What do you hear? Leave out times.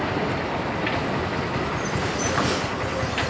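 Steady road traffic noise, with vehicle engines running and a few brief knocks.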